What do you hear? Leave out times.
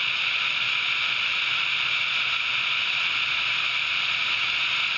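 Sikorsky HH-60 Pave Hawk helicopter in flight, heard from a camera mounted on the outside of the aircraft: a steady, hissy rush of airflow and engine noise with no distinct rotor beat.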